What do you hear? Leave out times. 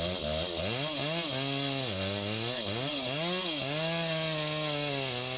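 Two-stroke petrol chainsaw cutting into a tree trunk at full throttle, its engine pitch sagging and recovering again and again as the chain bites into the wood.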